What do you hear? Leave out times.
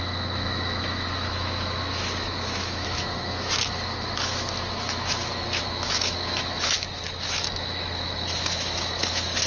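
A steady high-pitched drone over a faint low hum throughout.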